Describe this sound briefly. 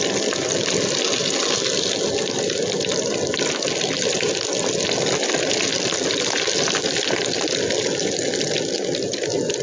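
Battered fish pieces deep-frying in hot oil in a clay pot, with a steady sizzling and crackling of bubbling oil.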